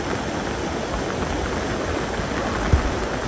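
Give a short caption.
Steady rain falling, a continuous even hiss of water.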